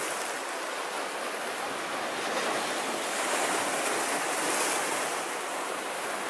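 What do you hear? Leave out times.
Sea waves washing and churning over a rocky shore.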